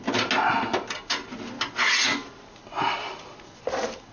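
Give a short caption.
Metal expansion-slot covers being worked out of a PC case by hand and screwdriver: scattered clicks, taps and rubbing scrapes of metal on metal. The covers are stuck and resist coming out.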